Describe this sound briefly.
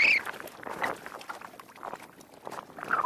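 Animal calls.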